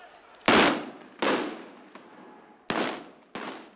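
Four loud blasts of stun grenades and tear-gas canisters going off in a city street, each echoing off the buildings and fading over about half a second. The last two come close together near the end.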